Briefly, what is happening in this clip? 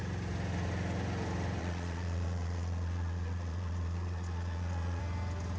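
Vehicle engine running with a steady low hum, heard from inside the vehicle.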